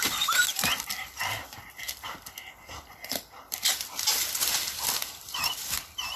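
A dog gnawing and tugging at a large branch: irregular cracks, snaps and tearing of wood and bark, with rustling of dry leaves underfoot. A few short high squeaks come in about half a second in and again near the end.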